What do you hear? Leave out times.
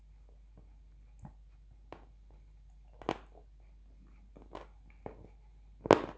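Close-up crunching and chewing of dry edible clay.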